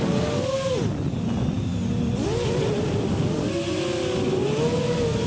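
A 5-inch FPV freestyle quadcopter's motors and propellers whine over a rushing hiss, the pitch sliding up and down with the throttle. About a second in, the pitch drops low and the hiss thins for about a second, then both climb again.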